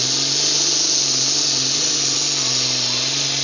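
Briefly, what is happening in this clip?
Super farm class pulling tractors' turbocharged diesel engines running flat out under load as they drag the sled, loud, with plenty of high-pitched hiss over the engine note.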